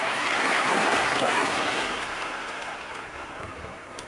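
Bicycle tyres rolling over a snowy trail as two riders pass close by: a rushing, crunching noise that swells over the first second and then slowly fades.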